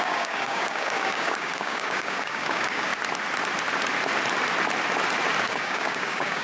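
Large crowd applauding: dense, sustained clapping that eases slightly near the end.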